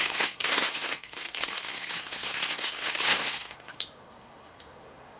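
Clear plastic packaging bag crinkling loudly as it is opened and a set of measuring spoons pulled out, stopping about four seconds in; after that only a few faint clicks.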